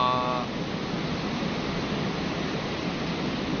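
Steady rushing noise of strong wind and sea surf, even and unbroken.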